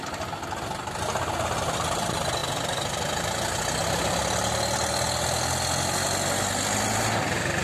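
Tractor diesel engine running hard under load as the tractor strains to get out of deep mud. It picks up about half a second in and eases back near the end.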